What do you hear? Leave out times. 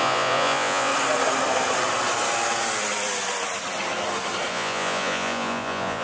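Small two-stroke moped engines running as several vintage mopeds ride past, their pitch wavering up and down.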